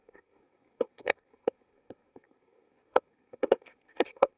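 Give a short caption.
Computer mouse clicking: sharp, irregular clicks, some single and some in quick runs of three or four.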